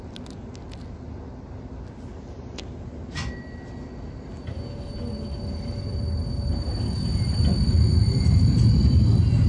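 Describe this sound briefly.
Inside a Vienna tram as it pulls away and runs along the track.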